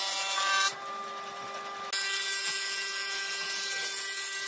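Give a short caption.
Hitachi combination woodworking machine running with a steady high hum as a board feeds through its planer, the cutterhead shaving the wood.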